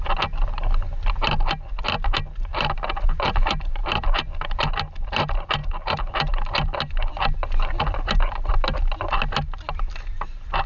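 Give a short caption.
Handling noise from a carried action camera jostled with each step: dense, irregular knocks and rattles over a steady low rumble.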